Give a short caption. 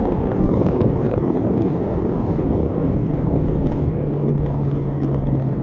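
Honda CBR1100XX Blackbird motorcycle cruising at road speed: a steady rush of wind on the microphone of the bike-mounted camera.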